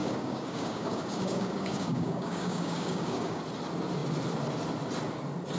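Marker pen writing on flip-chart paper: faint, irregular short scratching strokes.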